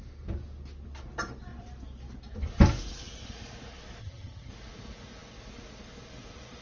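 A sharp knock about three seconds in, then a kitchen tap running steadily, filling a glass measuring cup with water. A few light handling knocks come before it.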